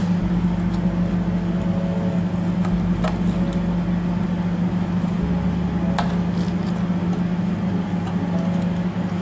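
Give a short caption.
A steel spoon clinking and scraping against a metal roasting pan as chicken drumsticks are turned over.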